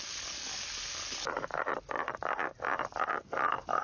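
Sliced onions sizzling in hot oil in an aluminium wok. About one and a half seconds in, the sizzle cuts off suddenly and a run of rhythmic pulses follows, about three a second.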